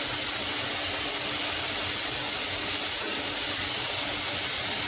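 Steady sizzling hiss of food frying in oil in a kadai on the gas stove, with one short sharp sound about three seconds in.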